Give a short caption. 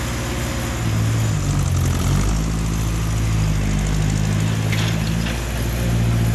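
1955 Ferguson TO35 tractor's engine running steadily as the tractor drives, its pitch briefly dipping and recovering several times.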